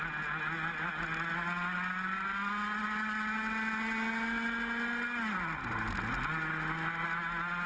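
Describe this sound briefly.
125 cc two-stroke racing kart engine at high revs, heard from on board.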